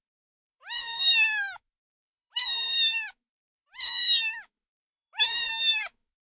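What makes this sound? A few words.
cat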